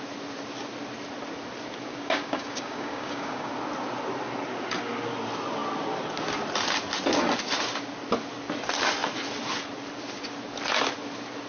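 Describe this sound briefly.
Fabric rustling and brushing as a thin, stretchy tube scarf is handled and smoothed flat on a wooden tabletop, with scattered light clicks and taps.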